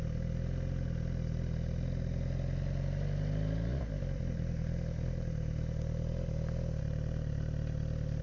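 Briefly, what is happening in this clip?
Suzuki GSX-R1000 K7 motorcycle's inline-four engine running steadily.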